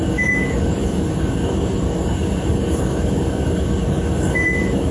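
Two short, high beeps from the Epson ET-15000 printer's touchscreen control panel as it is tapped, about half a second in and again near the end, over a steady low rumble.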